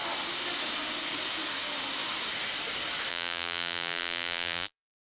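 Namak pare dough pieces deep-frying in hot oil in a wok, a steady sizzle, with a single click of a metal skimmer against the pan just after the start. The sizzle cuts off suddenly about four and a half seconds in.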